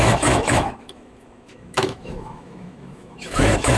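Industrial lockstitch sewing machine stitching a denim jeans leg in two short runs, one in the first second and another starting about 3.3 s in, with a sharp click about 2 s in while it stops.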